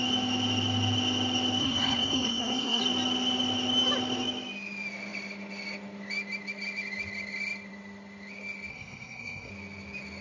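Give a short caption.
Metal lathe running while a boring bar cuts inside the bore of a steel gear: a steady motor hum with a high-pitched tool squeal.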